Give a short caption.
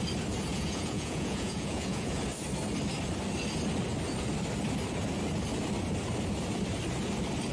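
Model freight train running on plastic track, its wagons' wheels clattering steadily over the rail joints.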